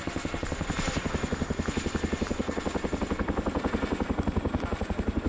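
RAF Boeing CH-47 Chinook's twin tandem rotors beating overhead: a rapid, even blade chop over the whine of the turbines, growing a little louder in the second half.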